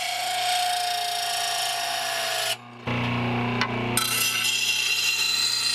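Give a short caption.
Oregon 1/3-horsepower bench blade grinder running, its motor humming, while a steel lawn mower blade is pressed against the wheel to sharpen the edge.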